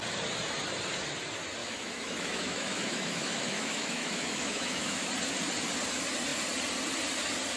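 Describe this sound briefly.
Floodwater rushing in a steady, loud roar of water noise.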